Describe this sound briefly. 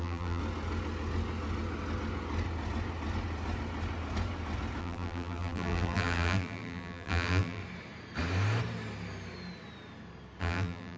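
Turbocharged six-cylinder engine of a Fordson Major tractor puller running steadily under way, its turbo open with no air intake fitted.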